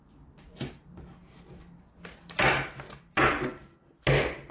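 A deck of tarot cards being handled and shuffled: a light tap about a second in, then four sharp, loud card slaps or swishes, each trailing off quickly, spaced a little under a second apart.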